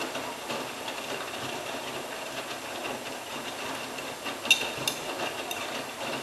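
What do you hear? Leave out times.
AEG Öko-Lavamat 86760 front-loading washing machine in its wash phase, the drum turning and tumbling wet laundry through water, with a steady high whine and a few sharp clicks.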